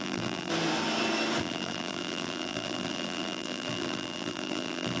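Centrifugal electric juicer running at full speed: an even motor whine over a steady whirr, as peeled ginger root is pressed down its feed chute.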